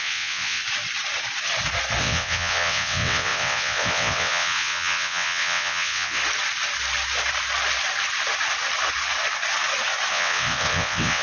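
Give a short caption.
Heavy downpour: a steady hiss of rain, with water pouring off a roof edge and splashing onto gravel below.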